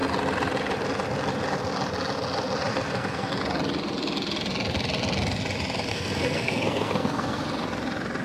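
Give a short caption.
Lagler Single buffer, a single-disc floor machine, running with its milling disc and scraping flooring adhesive off a plywood subfloor.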